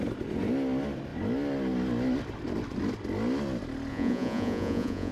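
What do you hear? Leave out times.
Dirt bike engine being ridden, revving up and down over and over as the throttle is worked.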